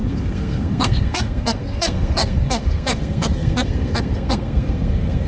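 Squeaker in a plush gingerbread-man toy squeezed by hand, a quick irregular run of about a dozen short squeaks, each dropping in pitch.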